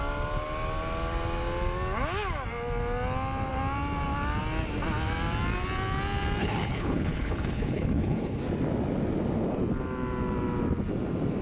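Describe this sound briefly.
Yamaha YZF-R6's 600 cc inline-four engine accelerating hard through the gears, its pitch climbing and dropping back at each upshift.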